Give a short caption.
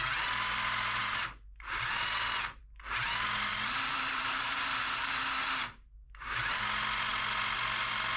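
Motor of a Bosch GST 18V-LI cordless jigsaw.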